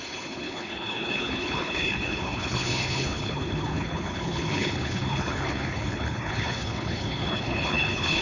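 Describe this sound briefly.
A CSX freight train of lidded gondola cars rolling across a railroad bridge: a steady rumble of wheels on rail with thin, high wheel squeal that comes and goes throughout.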